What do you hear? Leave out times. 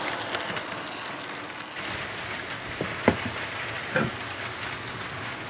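HO-scale model freight cars rolling along the track: a steady rattle of many small clicks from the wheels.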